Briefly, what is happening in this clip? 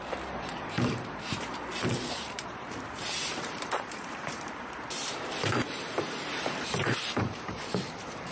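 BMX bike runs at a concrete ledge: tyres rolling on concrete, a peg scraping along the ledge on grind attempts, and sharp knocks and clatters of the bike dropping and landing, several times over.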